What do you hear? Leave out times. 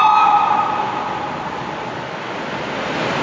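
Fire engine sirens wailing, two slow rising-and-falling sweeps overlapping.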